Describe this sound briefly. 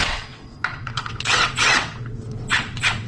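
Cordless electric ratchet running in several short bursts as it drives down the idler pulley bolts.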